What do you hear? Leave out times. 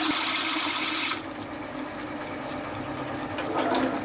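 Metal lathe running steadily, turning the outside of a cast aluminium wheel.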